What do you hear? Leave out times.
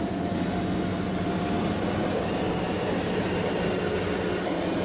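Roborock Q Revo robot vacuum-mop running along a hard floor, vacuuming and mopping at the same time: a steady hum with a thin high whine on top.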